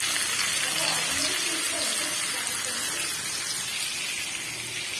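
Fish pieces sizzling as they fry in oil in a frying pan: a steady hiss.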